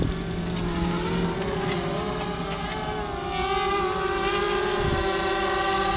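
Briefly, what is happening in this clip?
QAV250 quadcopter's brushless motors and propellers whining as it comes down to land.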